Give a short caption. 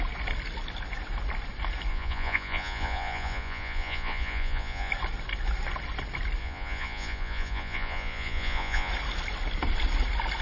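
Water sloshing and swirling around a kayak as a whale surfaces alongside, over a steady low rumble. The sound is faint and swells and eases.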